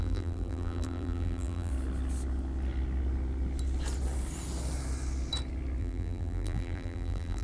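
Steady low hum with a few faint clicks, and a soft hiss about three and a half to four and a half seconds in.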